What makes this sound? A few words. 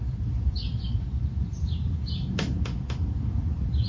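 bird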